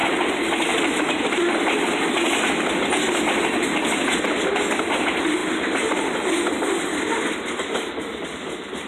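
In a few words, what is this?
train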